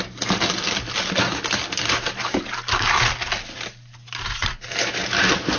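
Plastic lure packaging crinkling and rustling, with a string of irregular small knocks and clacks as packs of soft baits, jig heads and spoons are set down on a wooden desk.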